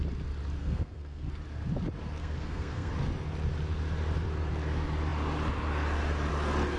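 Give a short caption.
Motor vehicles running along the road beside a moving road bike.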